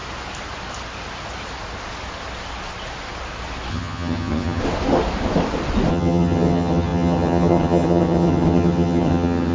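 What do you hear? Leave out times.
Steady rain falling.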